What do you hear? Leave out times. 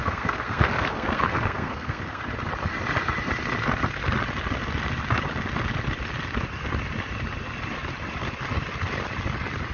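Motorcycle ridden at road speed: wind rushing over the microphone.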